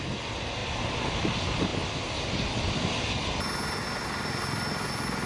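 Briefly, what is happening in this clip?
Helicopter rotor and turbine noise that carries on throughout. First a Black Hawk–type fire helicopter lifts off and passes overhead.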